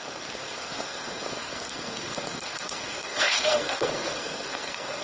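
Small wood campfire crackling quietly under a frying pan, with two sharp pops a little past the middle, a brief hiss about three seconds in, and one more pop just after.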